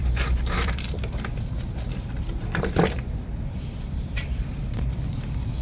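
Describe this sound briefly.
Cats play-fighting and scuffling on a concrete floor: scattered light scrapes and taps, one sharper tap late on, over a steady low rumble.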